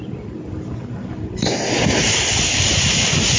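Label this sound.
fuse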